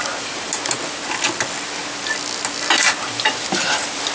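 Light, irregular metal clicks and ticks as the spring clip and pivot rod of a sink pop-up stopper are worked against the perforated metal clevis strap to disconnect the stopper, the loudest click about three seconds in.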